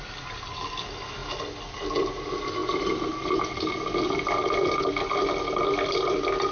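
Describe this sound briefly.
Warm honey liqueur poured from a stainless steel pot into a glass bottle.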